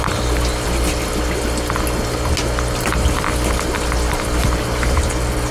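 Steady running water from an aquaponics system, over a low steady hum, with scattered faint clicks as a knife cuts through a foam pool noodle.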